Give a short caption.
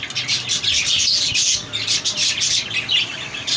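A flock of caged budgerigars chattering.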